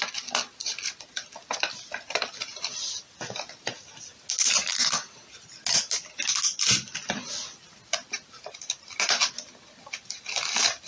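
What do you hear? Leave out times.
A sheet of A4 paper being handled and pressed together into a box by hand: irregular rustling and crinkling with light clicks and taps.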